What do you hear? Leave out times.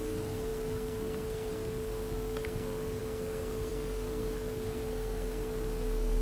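A steady hum held at one pitch.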